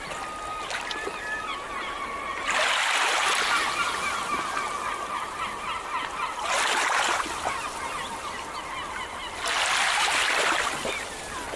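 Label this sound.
ocean waves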